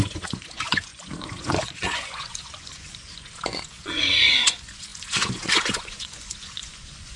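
Wet mud and shallow water being disturbed at a crab burrow: irregular splashes, squelches and trickling, with a longer splash about four seconds in.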